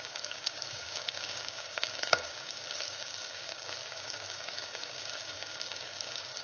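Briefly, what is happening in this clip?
Sliced onions sizzling and crackling steadily in hot mustard oil in an aluminium pressure cooker.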